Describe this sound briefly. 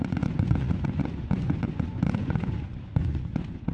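Fireworks display: aerial shells bursting overhead in quick succession, a dense barrage of booms and rapid bangs over a steady low rumble.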